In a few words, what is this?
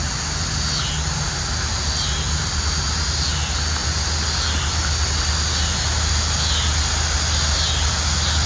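animal call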